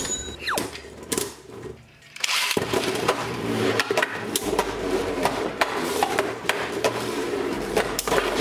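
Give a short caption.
Two Beyblade Burst spinning tops, Infinite Achilles and Super Ragnaruk, whirring as they spin in a plastic stadium, with frequent sharp clicks as they strike each other and the walls.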